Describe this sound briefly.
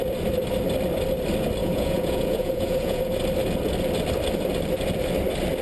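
Steam locomotive 33-037, a DR class 52-type engine, running at speed, heard close from its side: a steady loud running noise of the engine and its wheels on the rails.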